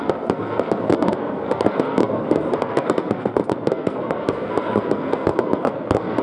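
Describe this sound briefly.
Fireworks display: a dense, continuous barrage of bursts and crackling with no let-up.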